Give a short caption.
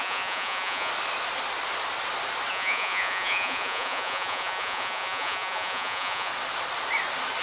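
Steady rain falling, a dense even hiss.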